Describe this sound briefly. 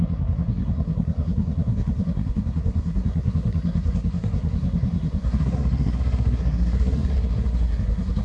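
Honda Rebel 500's 471 cc parallel-twin engine running under way.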